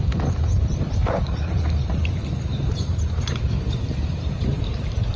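Outdoor ambience: a steady low rumble with a few scattered sharp clicks.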